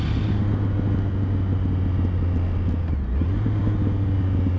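Triumph Speed Triple's inline three-cylinder engine running at a steady pitch under the rider, through its stock dual high-mount exhausts, with some wind noise. A brighter, raspier engine sound gives way to it about half a second in.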